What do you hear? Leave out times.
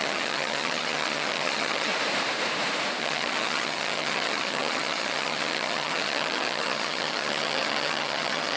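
River in spate pouring over a low weir and churning into whitewater below it, swollen after heavy rain.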